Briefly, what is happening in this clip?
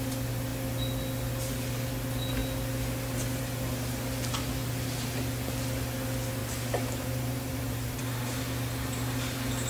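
Bridgeport Series I CNC vertical milling machine running, its table traversing on the axis drives: a steady hum.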